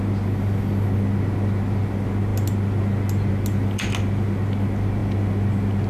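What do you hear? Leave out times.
A handful of short, scattered clicks from a computer mouse and keyboard keys over a steady low hum.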